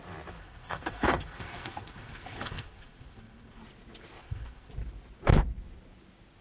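Dodge car door heard from inside the cabin: a knock and rustling as a passenger climbs out, then the door shut with one loud thud near the end.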